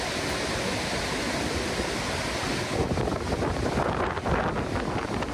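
Steady roar of the Skógafoss waterfall heard close up, with wind buffeting the microphone that turns gustier about halfway through.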